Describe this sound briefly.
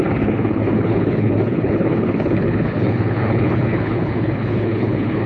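Helicopter flying with a load slung on a long line.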